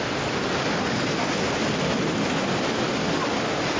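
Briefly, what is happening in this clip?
Steady rush of surf, with wind buffeting the microphone.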